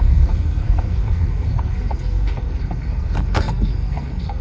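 Car cabin while driving: a steady low road-and-engine rumble with a turn signal ticking quickly and evenly. A brief sharper noise comes about three and a half seconds in.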